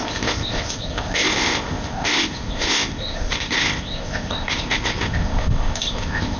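A run of short scraping and rustling handling noises with small clicks in between, the loudest four coming in the first half. A low hum underneath cuts off near the end.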